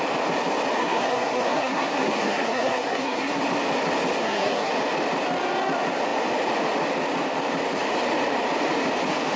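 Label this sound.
train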